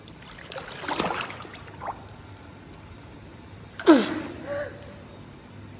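A toddler gasping for breath while swimming in a pool. The loudest gasp, a short sound falling in pitch, comes about three and a half seconds in, after a softer noisy breath or splash about half a second in.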